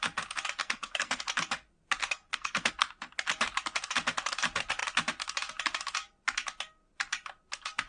Typewriter typing test (typewriter turned off)
Typing sounds from my IBM Electric Typewriter Model 85 (the model 65 and 95 use the same keyboard module and will sound the same) with the typewriter turned off. I flip both power switches as well as push several non-keyboard buttons before I begin typing. This typewriter uses capacative buckling switches (model F) but with a keyboard assembly more similar to the membrane buckling spring keyboard (model M.)
keyboard, keystroke, mechanical, typewriter, typing, vintage